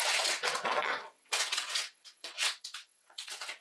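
Plastic minifigure blind bags being crinkled and torn open by hand: a dense crackle for about the first second, then scattered short crinkles.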